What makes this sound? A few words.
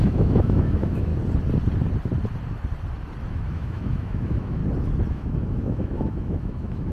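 wind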